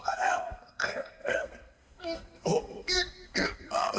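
A man performing a sound poem of raw, wordless vocal sounds into a handheld microphone: a string of short, separate throat noises, grunts and clicks, with a brief high squeal about three seconds in.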